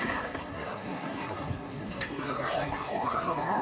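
Voices of several people talking in the background, a babble of conversation, with one voice drawn out in a long call near the end.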